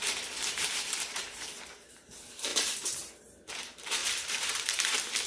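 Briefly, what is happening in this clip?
Plastic zip-top bag crinkling and rustling as the pork loin inside is massaged to spread the dry cure.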